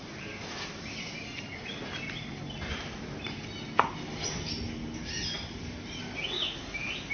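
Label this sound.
birds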